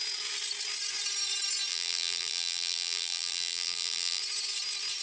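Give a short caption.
Dremel rotary tool with a sanding drum running at a steady high whine, grinding along the inside edge of a roughly 3-inch hole cut in sheet metal, with a continuous abrasive hiss: the edge is being sanded round to the drawn line.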